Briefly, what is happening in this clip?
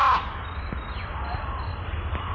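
Crow cawing outdoors.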